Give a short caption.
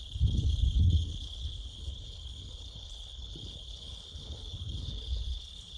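Insects droning steadily in a high, unbroken band.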